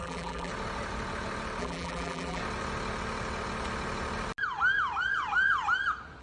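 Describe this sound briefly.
Emergency vehicle siren in a fast yelp.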